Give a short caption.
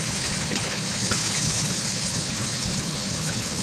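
Diced potatoes, carrots and bell peppers sizzling in an aluminium wok, with a wooden spatula stirring them and knocking against the pan now and then.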